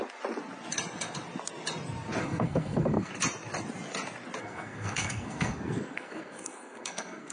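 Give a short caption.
Hardwood Mills GT28 band saw blade sharpener being adjusted by hand, its grinder not running: irregular metallic clicks and taps from the indexing and depth mechanism and the blade.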